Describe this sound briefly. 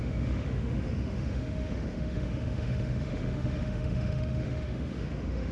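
A steady droning hum, strongest low down, with a faint held tone above it that dips slightly in pitch now and then.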